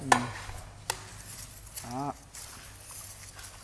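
Two short, sharp clicks about a second apart near the start, over a low steady hum, with two brief spoken interjections.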